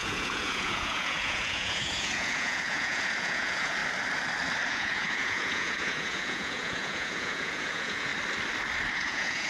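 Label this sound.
stream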